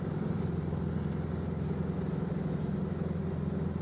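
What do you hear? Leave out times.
Car ferry's engines running under way with a steady low drone.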